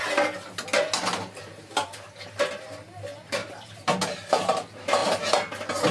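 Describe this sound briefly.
Hands working bread dough out of an aluminium basin and shaping it into balls on a floured cloth: soft pats and scrapes of dough with irregular clinks and knocks of metal dishes.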